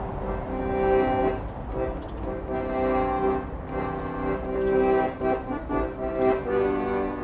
Accordionist outside the Arminius Halle
Often playing beside the entrance to the market hall and saying hello as you pass by.
Berlin, Germany, September 2011